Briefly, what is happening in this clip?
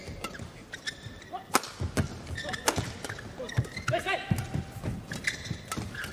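Badminton doubles rally: rackets striking the shuttlecock in fast, irregular exchanges of sharp hits, with short squeaks of shoes on the court.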